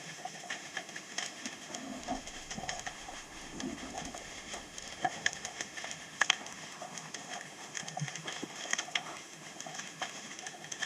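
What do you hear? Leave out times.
Underwater ambience picked up through an action camera's housing: a faint steady hiss with many scattered sharp clicks and crackles.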